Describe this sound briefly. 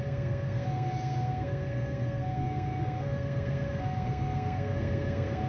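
A CC206 diesel-electric locomotive approaching, its engine rumble building.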